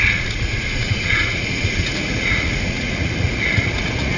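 Surf and whitewater heard through a GoPro camera's waterproof housing: a muffled, steady low rumble.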